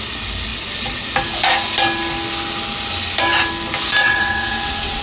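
Butter and garlic sizzling steadily in a pot while a metal spoon stirs them, knocking against the pot about five times; the pot rings briefly after each knock.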